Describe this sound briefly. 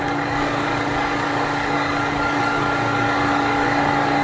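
Milling machine spindle running steadily as an end mill cuts a relief around the pivot of a folding-knife liner on a rotary table.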